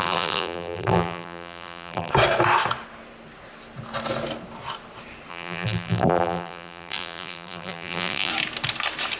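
Metal spatula cutting through cookie bars and scraping against a glass baking dish in several separate strokes, followed near the end by a quicker run of small clicks and scrapes as a bar is worked loose.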